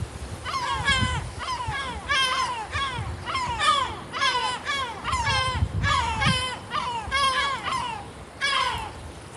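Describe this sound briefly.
A flock of gulls calling overhead.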